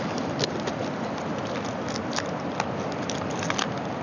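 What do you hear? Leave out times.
Steady rush of river current, with many scattered sharp plastic clicks and rattles as a clear plastic tackle box of jig heads is opened and picked through and a plastic lure pack is handled.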